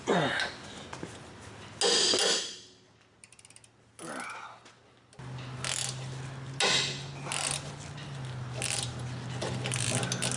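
Steel wrenches clinking and a ratcheting wrench clicking as a sway bar end link nut is worked loose with two wrenches. The clanks come one at a time, the loudest about two seconds in, with a faint steady hum behind them in the second half.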